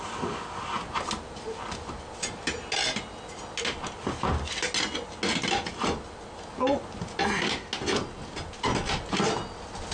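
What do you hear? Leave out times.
Black stovepipe being fitted and twisted onto a stainless chimney section: irregular metallic clanks, knocks and scraping.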